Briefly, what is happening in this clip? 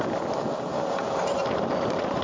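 Wind buffeting a bicycle-mounted camera's microphone while riding, over steady tyre rumble on paving and a faint steady hum, with small scattered ticks.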